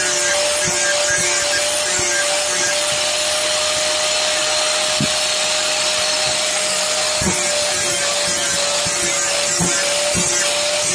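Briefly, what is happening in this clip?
Electric angle grinder running steadily and grinding wood: a constant high motor whine over the hiss of the disc working the wood surface.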